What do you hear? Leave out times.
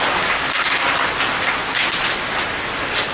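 Plastic shower curtain rings clicking and scraping while the curtain and liner fabric rustles, as the rings are pushed through the holes; a scatter of short clicks and scrapes with no steady rhythm.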